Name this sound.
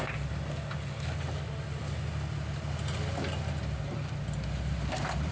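jeep engine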